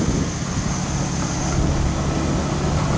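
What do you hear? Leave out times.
Motorbike engine running, its low hum rising and falling in pitch as the speed changes.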